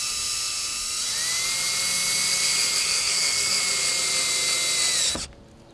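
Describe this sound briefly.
Cordless drill driving screws through the fan's mounting flange into the RV roof: several runs of motor whine, each rising in pitch as it spins up.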